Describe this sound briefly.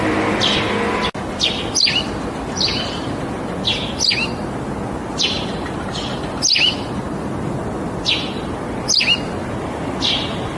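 Bird chirping.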